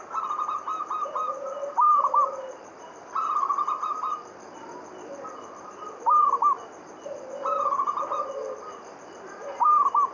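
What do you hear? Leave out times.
Zebra dove (perkutut) cooing.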